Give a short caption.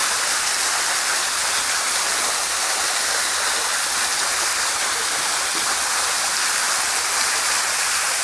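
Small waterfall pouring into the reservoir: a steady, even rushing of falling water.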